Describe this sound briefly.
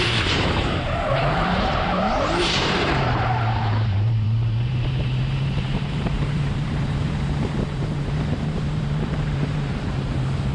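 Nissan Skyline R32 drift car's engine revving hard and held high in several long pulls, the revs dropping and climbing again between them, with tyres screeching through the drifts.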